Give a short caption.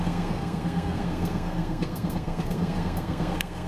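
Diesel railcar running along the track, heard from the driver's cab: a steady engine drone with scattered clicks of the wheels over the rail joints.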